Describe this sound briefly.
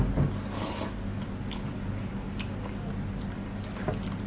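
Messy eating by hand: rice and curry squished between fingers, with chewing, lip smacks and small wet clicks, over a steady low hum.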